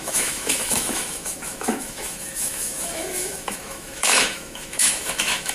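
Plastic markers and crayons clacking together as a hand picks through a pile of them on the table: one sharp clack about three and a half seconds in, the loudest sound, and a weaker one a moment later. Before that come a few faint ticks of crayon on paper.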